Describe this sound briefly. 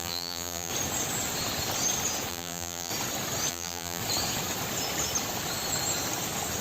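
Outdoor nature ambience.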